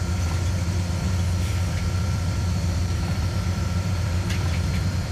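Diesel locomotive engine running, heard from inside the cab as a loud, steady, deep drone.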